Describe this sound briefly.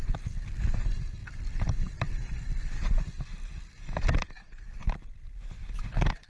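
Mountain bike rolling fast over a dirt track, its tyres crunching on the dirt under a constant rumble of wind on the camera microphone. Several sharp knocks and rattles from the bike hitting bumps and landing jumps.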